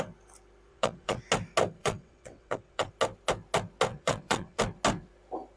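Hammer blows on a wooden roof truss, a quick even run of about four strikes a second lasting about four seconds, driving a fastener into the wood.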